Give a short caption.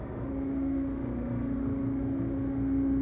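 Steady drone of a cruise boat's engine under way, a held low hum.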